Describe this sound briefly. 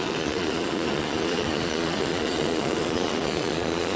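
New York City subway train running past along the tracks.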